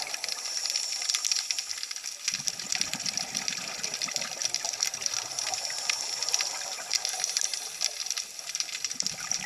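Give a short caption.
Scuba regulator exhalation bubbles, heard underwater.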